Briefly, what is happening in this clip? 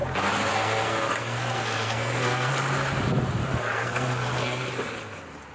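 Dacia Duster 4x4 driving off-road, its engine pulling steadily under load over tyres crunching on dirt and leaves.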